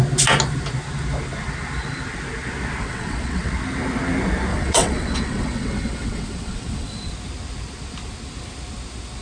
Sound effects > Objects / House appliances
This was recorded with an iPhone 14 Pro The sound of my cathode ray tube television. Noisy environment in the background, my house doesn't have the best sound isolation.